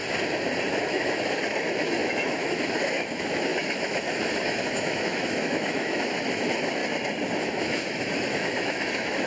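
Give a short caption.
Cars of a mixed freight train, boxcars and covered hoppers, rolling past close by: a steady roar of wheels on rail and rattling car bodies.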